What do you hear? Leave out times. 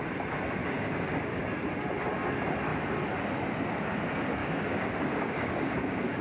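Pakistan Railways passenger coaches rolling past close by as the train pulls out, their steel wheels running steadily on the rails.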